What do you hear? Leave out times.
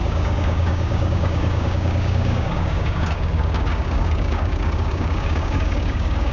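UTB 445 tractor's diesel engine running steadily under way, heard from inside the cab.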